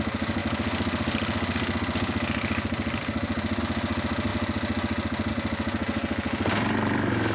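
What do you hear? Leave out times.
ATV engine running, churning through deep snow.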